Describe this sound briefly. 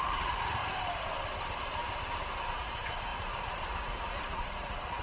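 Motorcycle running at low speed: a steady low rumble with a whine that wavers.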